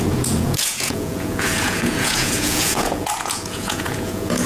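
Hard plastic toy capsule being twisted and pried open in the hands: a few sharp plastic clicks and snaps, the loudest about a second in and again just after three seconds, with handling rustle between.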